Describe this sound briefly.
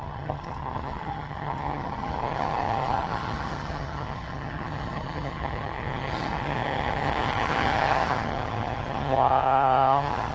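Road traffic passing on a bridge: a steady rush of cars going by, swelling and fading as each one passes.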